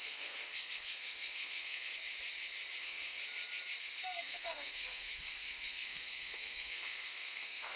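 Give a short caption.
Steady chorus of cicadas, a dense shrill buzz that does not let up.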